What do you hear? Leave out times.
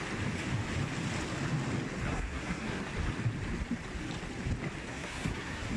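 Sea waves washing and splashing against shore rocks, a continuous rush of surf, with a low gusty rumble of wind on the microphone.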